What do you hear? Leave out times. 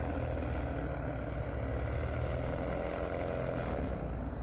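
Paramotor's Vittorazi Moster 185 single-cylinder two-stroke engine and propeller droning in flight as it passes low.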